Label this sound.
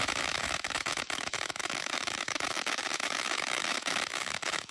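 fireworks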